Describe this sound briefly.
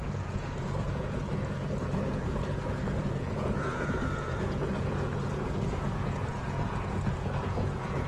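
Water pouring in a stream from the inlet pipe into an empty 500-litre plastic water tank, splashing as the tank fills.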